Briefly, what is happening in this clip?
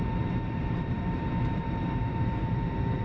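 Airbus A320 jet engines running as heard inside the passenger cabin while the airliner moves slowly on the ground: a steady low rumble with a constant high whine.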